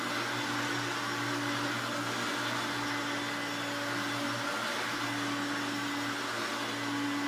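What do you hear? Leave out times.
Hoover Sovereign (Turbopower) upright vacuum cleaner running while it is pushed over carpet: a steady motor hum with a high whine on top.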